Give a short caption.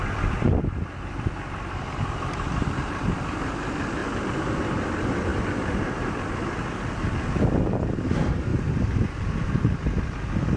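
6.6-litre V8 turbo diesel engine of a 2002 Chevrolet Silverado 2500HD idling steadily.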